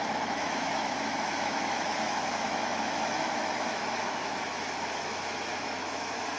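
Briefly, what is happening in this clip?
Tata Hitachi tracked excavator working under load, its diesel engine and running gear making a steady, heavy mechanical din.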